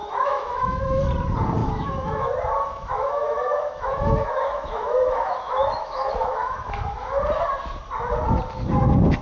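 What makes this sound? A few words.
dogs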